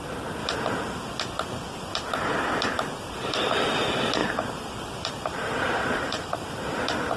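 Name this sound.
button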